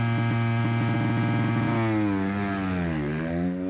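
Honda supermoto's single-cylinder engine held at steady high revs on the start line, then launching about halfway through: the revs dip as the clutch bites and climb again as the bike pulls away.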